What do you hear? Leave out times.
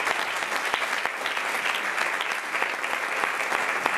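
Audience applauding steadily in a hall, a dense patter of many hands clapping.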